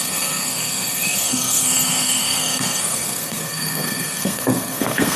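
A spinning gyroscope rotor whirring steadily in its metal gimbal frame, with a few sharp metallic clicks and knocks in the second half as the frame is handled and moved.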